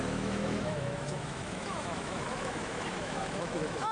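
An Audi saloon moving off slowly through a crowd, its engine running low under the crowd's chatter and shouts. The engine hum is plainest in the first second, then voices carry over a steady street noise.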